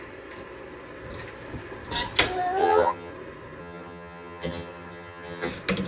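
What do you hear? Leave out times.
Light scattered clicks and taps of clothes hangers and plastic storage boxes being handled.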